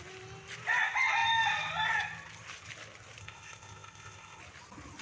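A rooster crows once: a loud call of about a second and a half, starting about a second in.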